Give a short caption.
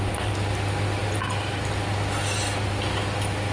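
Metal spoon clinking and scraping against a plastic bowl while someone eats. A few sharper clicks stand out.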